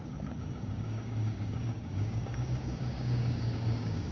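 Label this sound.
vehicle engine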